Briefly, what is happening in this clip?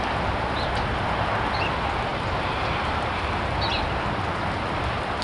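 Steady rain falling.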